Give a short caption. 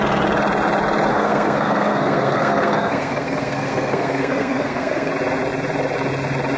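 Helicopter hovering close overhead: loud, steady rotor and engine noise with a low, even hum.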